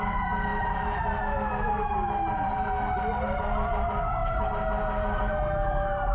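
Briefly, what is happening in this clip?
Fire truck sirens wailing together, heard from inside the cab.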